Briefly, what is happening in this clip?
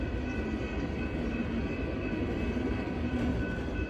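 Freight cars of a passing train rolling by close at hand: a steady rumble and clatter of steel wheels on the rails.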